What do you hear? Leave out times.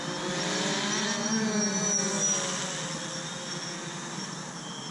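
DJI Phantom 3 Standard quadcopter's four propellers and motors whining in flight, the pitch wavering up and down as it manoeuvres.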